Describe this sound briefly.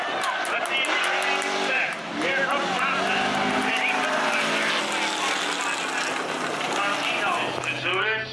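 Street cars' engines at full throttle in a drag race, their pitch climbing through each gear and dropping at the shifts, again and again.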